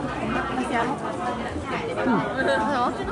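Overlapping chatter of several people talking at once.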